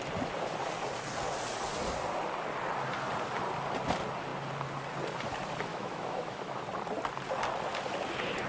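Drifting river ice during the spring break-up: a steady rushing hiss of water and ice, with scattered crackles and a sharper knock about halfway through.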